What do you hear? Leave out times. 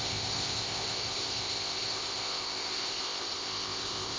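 Rupes long-throw dual-action polisher with a yellow foam pad running steadily under firm pressure on painted bodywork, a low hum with a high whine; it slows over a body curve but keeps spinning without stalling.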